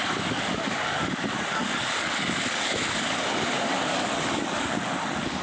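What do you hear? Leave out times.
Steady rushing noise of wind on the microphone.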